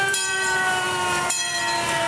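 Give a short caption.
A siren tone held steadily while its pitch falls slowly and evenly, like a mechanical siren winding down.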